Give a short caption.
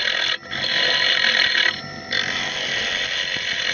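Woodturning gouge cutting the inside of a spinning wooden bowl on a lathe, a continuous scraping hiss of the cut.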